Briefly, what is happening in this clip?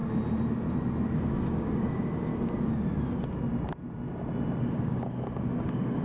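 Interior sound of an Alexander ALX300 single-deck bus under way: the diesel engine runs steadily under the high 'Hoover' whine of its Voith automatic gearbox.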